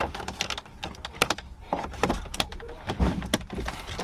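Plastic dashboard trim of a 2021 GMC Sierra being pried and pulled loose with a plastic trim tool: a run of irregular clicks and snaps as the panel clips give.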